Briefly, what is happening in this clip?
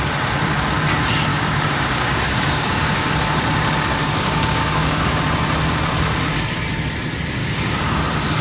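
Fire engine's diesel engine running close by.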